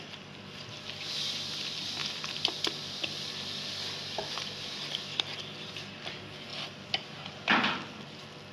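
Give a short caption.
Wire whisk stirring and scraping a dry flour-and-spice mix in a bowl, with many small clicks of the whisk against the bowl and a few sharper knocks. A faint steady low hum runs underneath.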